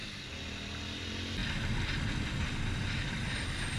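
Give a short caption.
Motorcycle engine running under way.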